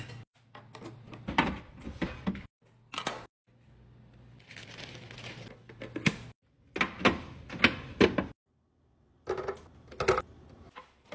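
Clear plastic fridge storage bins being handled while produce is packed into them: a string of sharp plastic clacks and knocks with some rustling, broken by several brief drop-outs to silence.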